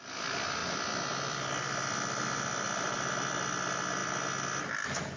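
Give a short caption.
Electric drive machinery of a hollow core wall panel production line, preceded by a couple of knocks.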